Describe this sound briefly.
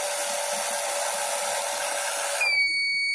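The model train's small electric drive motor runs with a steady whir and whine.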